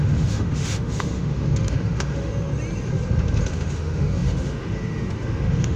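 Road and engine noise inside a moving car's cabin: a steady low rumble, with a few light clicks in the first couple of seconds.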